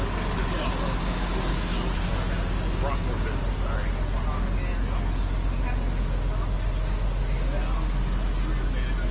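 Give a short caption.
Background chatter of people mingled with a steady low hum, with no close speech.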